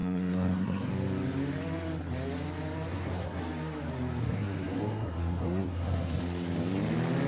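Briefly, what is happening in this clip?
Several demolition derby cars' engines revving up and down at once, their pitches rising and falling and overlapping as the cars race and spin on a dirt track, with a few short bursts of louder noise.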